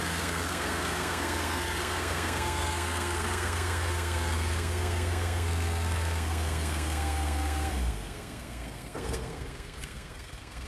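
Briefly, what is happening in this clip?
Diesel engines of a mini excavator and a dump truck running at a construction dig.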